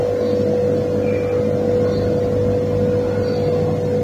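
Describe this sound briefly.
A steady, unchanging hum: one pure mid-pitched tone with a fainter low hum beneath it, holding level throughout.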